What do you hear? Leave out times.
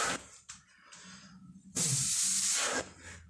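A man breathing hard while doing barbell back squats.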